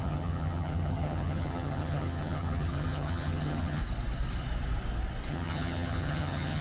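Large cargo truck's diesel engine running as it drives slowly across the pier, a steady low rumble that grows louder near the end as the truck comes closer.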